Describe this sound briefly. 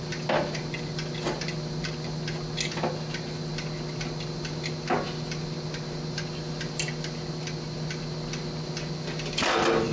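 Mechanical timer of a Schumacher SE-2158 battery charger ticking steadily over a low hum.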